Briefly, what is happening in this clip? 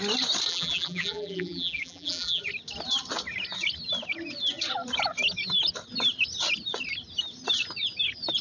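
A group of young grey francolin chicks peeping and chirping almost without pause as they feed.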